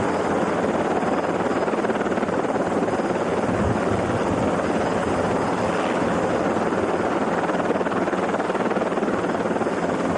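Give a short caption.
Steady helicopter rotor and engine noise heard from on board the helicopter.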